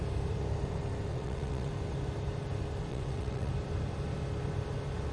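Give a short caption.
Citroën 2CV's air-cooled flat-twin engine running steadily.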